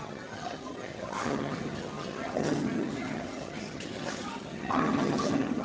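Bowling alley din: background chatter with thuds and knocks of balls and pins. Near the end a louder stretch comes as a bowling ball is released onto the wooden lane and rolls away.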